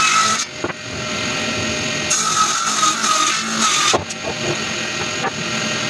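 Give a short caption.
Table saw running and ripping a red eucalyptus beam into strips, with a steady motor whine under the cutting noise.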